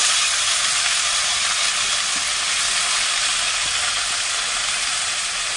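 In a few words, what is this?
frying food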